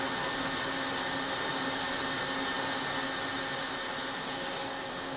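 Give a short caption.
Citizen A20 VII Swiss-type CNC lathe running with its high-speed spindle at 25,000 rpm, micro-drilling a small part with a .02-inch drill: a steady machine noise with a high whine over a lower hum.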